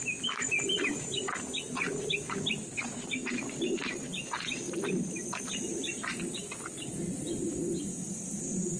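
Footsteps crunching along a gravel path, about two steps a second, easing off near the end, while small birds chirp in short, quick notes. A steady high whine runs underneath.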